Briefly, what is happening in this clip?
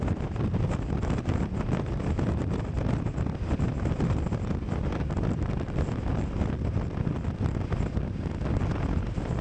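Heavy wind noise on the microphone of a BMW 850 GS motorcycle riding at a steady pace, with the bike's engine and tyres droning underneath.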